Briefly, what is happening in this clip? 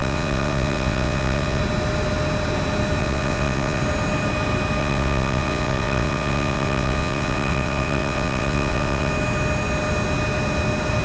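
Helicopter in flight, heard from on board: the steady drone of engine and rotor with a constant high whine over it.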